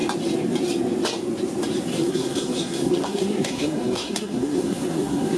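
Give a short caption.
Metal ladle scraping and clanking against a wok as fried rice is stir-fried over a high gas flame, with frying sizzle throughout.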